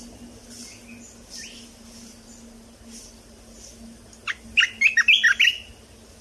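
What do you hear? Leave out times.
Bulbul singing.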